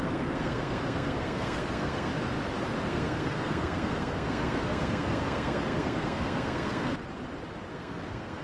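Steady rushing noise of wind and lake waves against a rocky breakwall, with no distinct strikes. It drops suddenly in level about six and a half seconds in and carries on quieter.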